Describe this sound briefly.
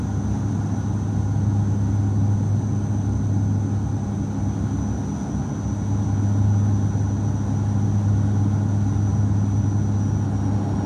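Airliner cabin noise during the landing approach: the engines droning steadily, a low hum with a faint high whine above it.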